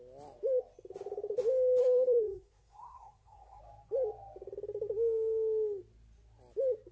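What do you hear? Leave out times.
A Barbary (ringneck) dove of the Indonesian puter pelung type cooing over and over.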